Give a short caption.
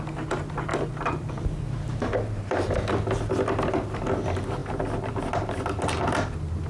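Irregular small clicks and rattles of a 1/4-inch nut driver backing screws out of a refrigerator's plastic dispenser housing, with hands knocking against the plastic and wiring.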